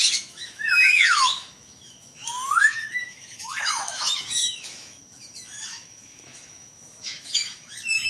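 Cockatiels calling: short chirps and squawks that glide up and down in pitch, several times over, with a thin steady high tone behind them.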